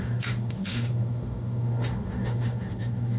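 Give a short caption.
Sparse light clicks and taps of pens being handled at a desk, about five in all, over a low steady hum.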